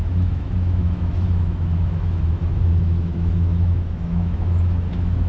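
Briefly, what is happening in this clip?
Low, continuous rumble from a camera on a moving bicycle: tyres rolling over paving stones and wind on the microphone.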